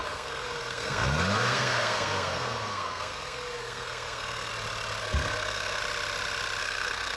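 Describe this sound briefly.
Audi 1.8 TFSI turbocharged four-cylinder direct-injection engine idling with the bonnet open, with a loud clicking from the fuel injectors and high-pressure pump that is normal for direct injection.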